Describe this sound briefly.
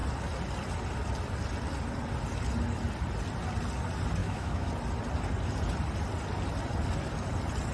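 Steady splashing of a fountain's single water jet falling back into its pool.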